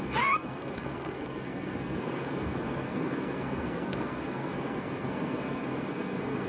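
A steady rumbling background noise, with one short rising vocal sound about half a second in.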